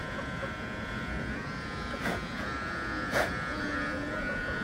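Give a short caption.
Electric shaver buzzing steadily against the face.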